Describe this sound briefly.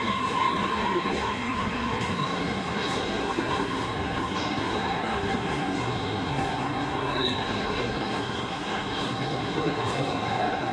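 MBTA Red Line subway trains running through the underground station: a steady rumble of the cars with wheels squealing in shifting high tones as they move slowly on curved track.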